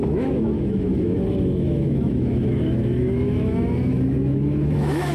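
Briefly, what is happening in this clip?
Sport motorcycle engines revving hard: repeated blips of the throttle that sweep up and fall back.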